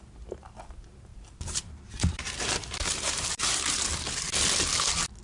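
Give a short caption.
Thin paper crinkling and rustling as hands wrap a ciabatta loaf in it.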